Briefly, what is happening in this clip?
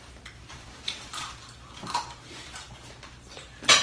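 Forks and dishes clinking and scraping at a dinner table, in scattered short clicks.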